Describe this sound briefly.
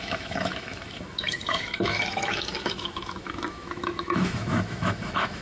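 Breakfast being made in a kitchen.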